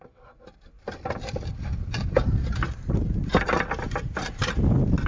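Clay roof tiles being handled and settled back into place, a quick run of scrapes and knocks of fired clay against clay that begins about half a second in.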